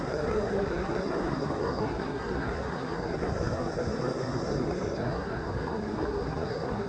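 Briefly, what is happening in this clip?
Electric ducted fan of an E-flite Viper 90 RC jet heard from on board in flight: a steady whine over a rush of air.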